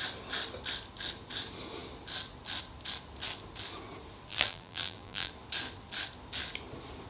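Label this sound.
safety razor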